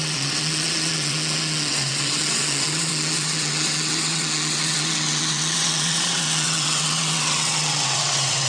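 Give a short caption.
Turbocharged diesel engine of a John Deere Super Farm pulling tractor running flat out under the pull of the sled. Its pitch falls in two steps as the engine lugs down under the growing load.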